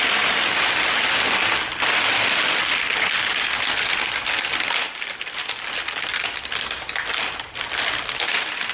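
Heavy plastic shopping bag rustling and crinkling as it is handled and pulled open, dense at first and thinning to scattered crackles and clicks of plastic wrapping in the second half.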